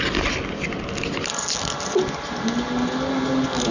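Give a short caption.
Cardboard-and-plastic packaging of a RAM stick being bent, cracked and torn open by hand.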